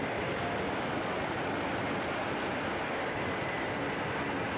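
Steady running noise inside a Mark 3 passenger coach of an HST travelling at speed: wheels on the rails and the rush of air, unbroken, with a faint thin whistle that comes and goes.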